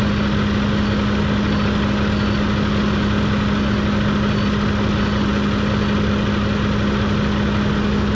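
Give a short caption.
Diesel truck engine idling steadily, with a constant low hum that holds level throughout.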